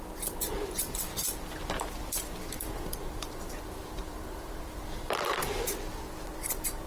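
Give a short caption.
Grooming shears snipping through dog hair: irregular runs of short metallic clicks, with a few louder clinks, over a steady low hum.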